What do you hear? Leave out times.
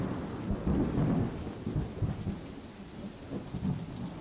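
Steady rain that fades in.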